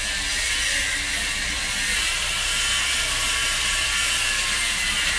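Circular saw running steadily, a continuous high-pitched hiss and whine over a low hum.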